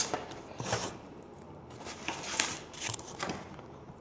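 Pages of a picture book being turned and handled: several soft paper rustles and light taps.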